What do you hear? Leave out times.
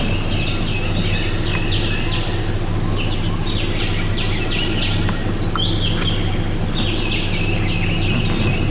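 Forest ambience: birds chattering in repeated bursts over a steady high insect whine and a low steady hum.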